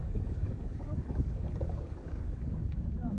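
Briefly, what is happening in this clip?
Wind buffeting the microphone in a dense low rumble.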